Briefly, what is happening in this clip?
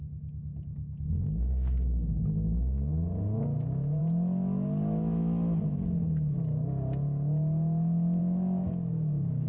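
Subaru BRZ's flat-four boxer engine, run with a catless header and straight-piped exhaust, heard from inside the cabin: a loud, steady low drone.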